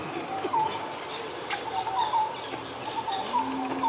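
Short chirping animal calls, repeated every half second or so, over a steady high-pitched tone, with one sharp click a little before halfway.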